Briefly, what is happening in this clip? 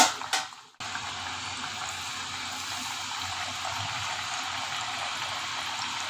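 Kai murukku deep-frying in hot oil in a frying pan: a steady sizzling hiss of oil bubbling hard around the dough, the sign that the murukku are still cooking.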